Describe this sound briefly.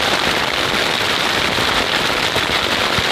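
Steady rain falling: an even hiss of many small drops that holds at one level throughout.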